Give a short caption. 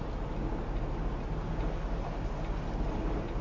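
Semi truck's diesel engine running steadily, heard from inside the cab as the tractor-trailer backs at walking pace.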